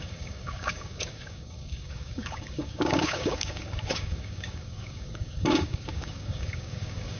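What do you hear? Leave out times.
Hands splashing and sloshing in shallow, muddy ditch water.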